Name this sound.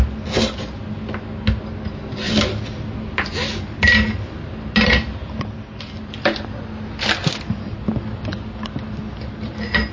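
kitchen utensils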